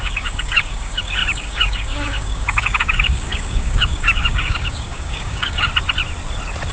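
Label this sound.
bird flock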